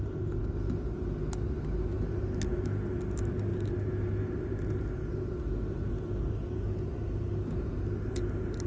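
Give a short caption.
Passenger ferry under way: its engines drone steadily with a low hum and a constant higher whine above it, with a few faint scattered ticks.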